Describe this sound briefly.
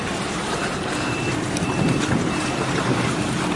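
Low steady hum of a large container ship's engine under way, heard across the water, with wind buffeting the microphone in gusts.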